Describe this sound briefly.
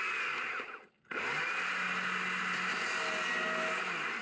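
Chainsaw running at speed while carving into a maple log, a steady whine.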